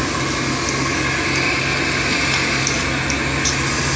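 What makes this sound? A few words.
fiberglass roller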